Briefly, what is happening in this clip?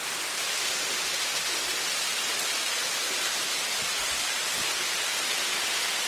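Waterfall rushing: a steady, even hiss of falling water that grows slightly louder, with a couple of faint sharp clicks.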